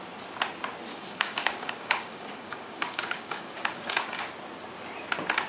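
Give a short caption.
Toy poodle puppies at play.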